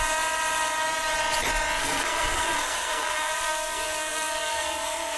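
SJRC F7 4K Pro quadcopter's propellers humming steadily, a buzz of several fixed tones as it hovers. A couple of short knocks about one and a half seconds in.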